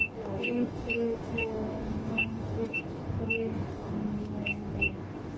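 Card payment terminal's PIN pad beeping as its keys are pressed: about nine short, high beeps at uneven intervals, one per key press.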